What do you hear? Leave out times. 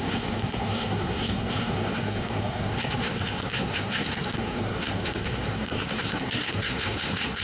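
Close-up crackling and scratching of coarse natural hair as cornrows are unbraided by hand and picked apart with a comb. It comes in bursts of quick crisp ticks, over a steady low hum.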